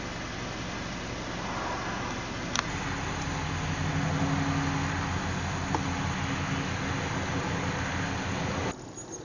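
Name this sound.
engine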